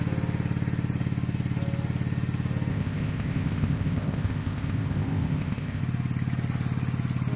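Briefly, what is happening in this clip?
A small engine running steadily.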